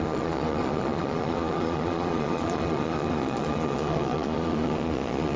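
Steady cabin roar of an Airbus A320-family airliner's jet engines at climb power just after take-off, heard from a window seat beside the engine, with a thin steady whine riding over the rumble.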